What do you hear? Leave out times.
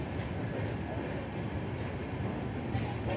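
Rajdhani Express passenger coaches rolling along the platform: a steady low rumble of wheels on rail, with a few faint clicks as the wheels cross rail joints.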